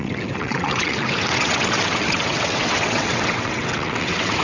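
Shallow ocean surf washing steadily, a little louder from about a second in.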